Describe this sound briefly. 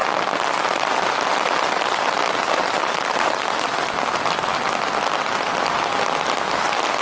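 Steady rain falling on wet street pavement: a dense, even patter of drops.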